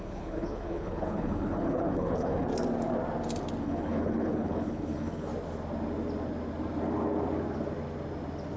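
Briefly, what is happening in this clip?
Helicopter overhead: a steady low engine and rotor drone that swells and fades several times, with a few faint sharp ticks.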